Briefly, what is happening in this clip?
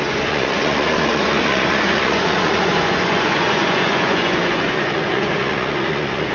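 A stuck 4x4 off-road camper's engine running hard under load as it tries to drive out of mud onto sand ladders.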